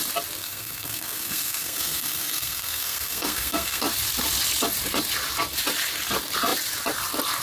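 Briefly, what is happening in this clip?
Green chili spice paste sizzling in hot oil in a metal wok, fried until fragrant, while a metal spatula scrapes and clinks against the pan as it is stirred.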